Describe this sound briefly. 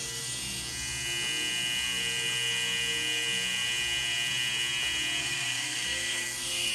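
Electric tattoo machine buzzing steadily as the needle works, its tone shifting now and then.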